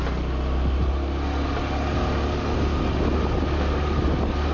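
Bajaj Avenger motorcycle engine running steadily under load as it climbs a steep hill road, with wind noise on the microphone.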